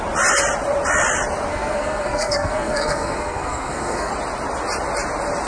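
Two short, harsh caws from a crow, about half a second apart, about half a second in, over steady outdoor background noise, with a few faint ticks in the middle.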